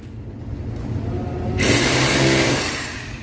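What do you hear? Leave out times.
Electric power tool running in three bursts of steady motor whine with a hiss.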